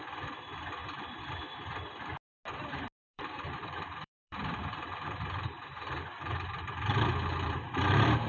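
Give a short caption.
Massey Ferguson 8055 Magnatrak tractor's diesel engine running steadily as it pulls a plough through the soil.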